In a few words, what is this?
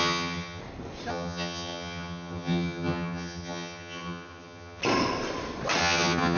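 badminton racket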